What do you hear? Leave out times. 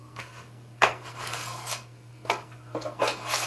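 Metal drywall knife scraping and knocking against a mud pan while it is loaded with joint compound: a run of sharp scrapes and clicks.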